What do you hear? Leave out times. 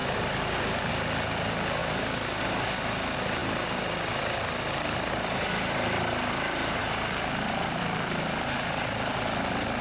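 Airbus H135 helicopter's twin turboshaft engines and rotor running loud and steady on the ground, with a high turbine whine. The whine dips slightly.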